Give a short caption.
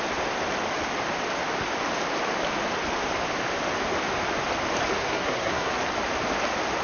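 Shallow rocky river rushing steadily over riffles.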